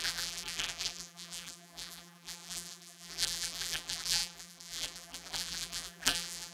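Foil trading-card pack wrapper crinkling and tearing as it is peeled open by hand, a string of faint crackles, busiest about halfway through and again near the end.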